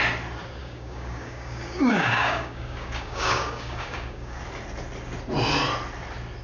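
A man's heavy breathing from exertion during resistance-band training: about four forceful breaths a second or two apart. The loudest, about one and a half seconds in, is a voiced grunt falling in pitch. A steady low hum runs underneath.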